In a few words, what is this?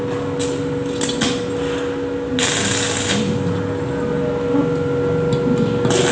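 arc welder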